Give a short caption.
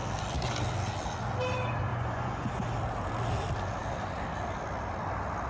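Steady outdoor background noise, like distant traffic or wind, with a few faint knocks.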